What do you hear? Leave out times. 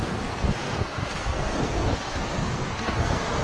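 Whitewater river rapids rushing and splashing around a kayak as it runs through them, with water and wind buffeting the microphone.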